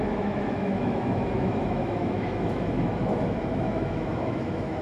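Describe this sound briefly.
Singapore MRT train running through a tunnel, heard from inside the carriage: a steady rumble of wheels and motors, its pitch dropping as the train slows into a station.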